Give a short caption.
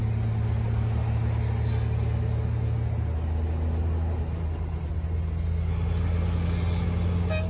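Heavy truck's engine droning steadily, heard from inside the cab while driving on the highway.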